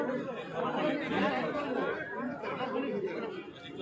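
Speech only: a man talking steadily into press microphones, with chatter from people around him.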